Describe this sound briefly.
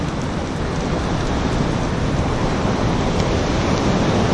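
Wind buffeting the microphone over surf at the water's edge: a steady rushing noise with a low rumble.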